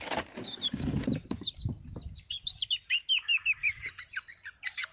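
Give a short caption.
Just-slaughtered male quail flapping inside a sack-covered plastic tub.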